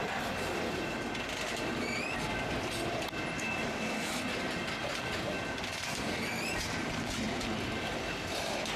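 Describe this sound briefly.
CN double-stack intermodal freight train's well cars rolling past close by: a steady clatter and rumble of steel wheels over the rail joints.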